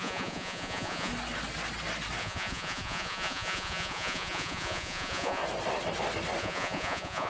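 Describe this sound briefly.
High-pressure washer jet hissing as it blasts a truck's spare tyre and steel toolbox, the spray spattering off rubber and metal.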